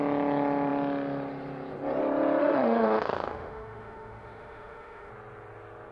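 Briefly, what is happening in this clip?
Straight-piped, twin-turbo BMW M5 F10 accelerating past.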